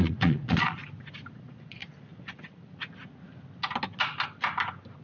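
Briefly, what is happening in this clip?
A ratchet wrench with a 13mm socket clicking in quick runs as it works a tightly fastened oil drain plug loose.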